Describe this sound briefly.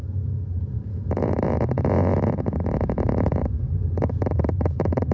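Steady low rumble overlaid by irregular bursts of rustling noise, typical of wind and handling on a handheld phone microphone as it moves along a street.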